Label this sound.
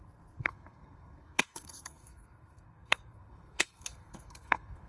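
rock hammer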